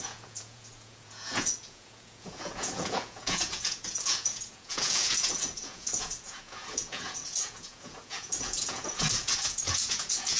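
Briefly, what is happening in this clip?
Beagle puppy running and jumping on a bare hardwood floor: irregular quick clicks of claws and scuffs of paws.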